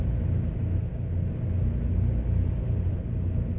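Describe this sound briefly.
A straight razor scrapes through stubble on the chin in short, faint strokes over a steady low rumble of background hum.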